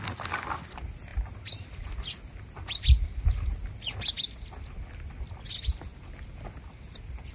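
Birds chirping in short, scattered calls, with low thumps underneath, the loudest about two and a half seconds in.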